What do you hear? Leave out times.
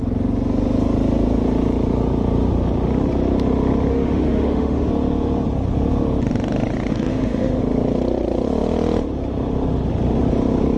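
Dual-sport motorcycle engine running under a rider on a dirt trail.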